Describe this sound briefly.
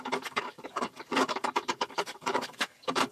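Hands working on a small engine: irregular clicks, knocks and scraping of metal parts and tools.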